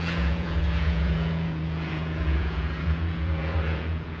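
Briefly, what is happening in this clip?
A steady low machine hum at a constant pitch, with a rumble under it that rises and falls a little.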